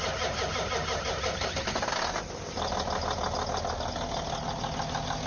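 Engine running with a rapid, even firing rhythm at a steady level, with a short dip in its upper sound about two and a half seconds in.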